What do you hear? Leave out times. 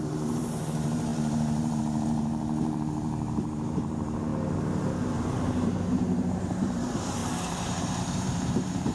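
Diesel multiple unit pulling away from a station platform.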